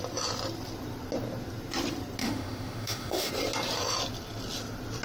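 Metal spoon clinking and tapping against a cooking pot at irregular intervals, about ten sharp clinks, as soaked basmati rice is added to boiling masala water.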